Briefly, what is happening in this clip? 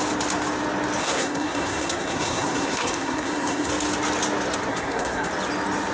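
Large industrial lathe running: a steady machine hum, with scattered sharp metallic clicks.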